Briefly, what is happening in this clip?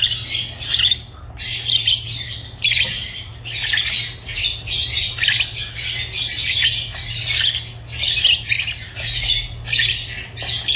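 Pet lovebirds chattering: a dense, almost continuous run of high-pitched chirps and calls in quick succession, broken by brief pauses.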